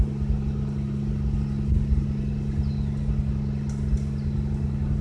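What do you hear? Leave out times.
Single-engine Cessna's propeller engine droning steadily overhead, holding one pitch, with low rumble and a few bumps from the phone being handled.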